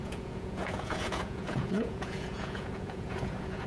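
Scissors snipping through freezer paper: a few faint cuts in the first two seconds.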